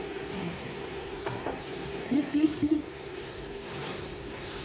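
Hot toasted risotto rice sizzling and steaming in a stainless steel pot as white wine hits it, stirred with a wooden spoon. A few brief louder sounds come around the middle.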